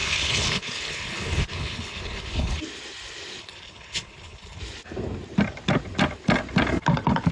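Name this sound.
mortar and pestle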